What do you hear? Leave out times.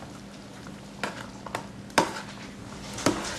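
Metal spoon knocking and scraping against the sides of a stainless steel saucepan while stirring a thick lentil stew, about six irregular clinks.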